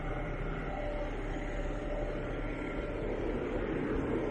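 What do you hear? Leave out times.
Road traffic close by: a double-decker bus's diesel engine running beside the pavement in slow traffic.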